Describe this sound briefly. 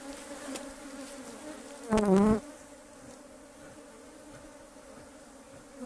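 Agitated honeybees buzzing in a steady drone around an opened hive, the colony made defensive by the lid being lifted without smoke.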